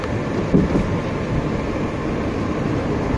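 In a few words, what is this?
car door latch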